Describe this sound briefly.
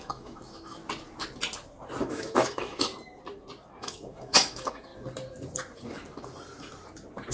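Close-up eating sounds from fufu with okra soup being eaten by hand: scattered sharp, wet mouth clicks and smacks.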